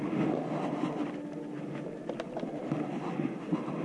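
Light clicks and rustles of carded plastic lure packages being handled and taken on and off metal pegboard hooks, a few scattered ticks over faint store room noise.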